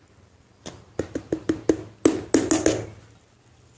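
A hollowed papaya shell, held upside down, being knocked to shake out the egg steamed inside it: about ten quick knocks between one and three seconds in, growing louder.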